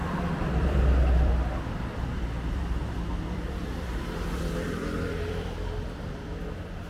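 A motor vehicle's engine running close by on a street, loudest a second or two in, over steady road traffic noise.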